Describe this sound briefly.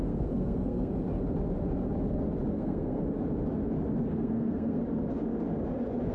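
Vintage 1930s subway train running, heard from inside a car.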